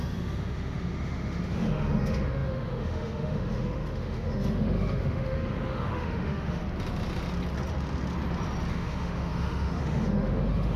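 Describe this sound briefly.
Interior sound of a 2006 Volvo 7700A articulated city bus on the move.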